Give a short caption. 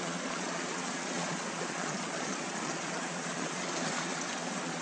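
Steady rushing of a shallow, rocky river running over stones.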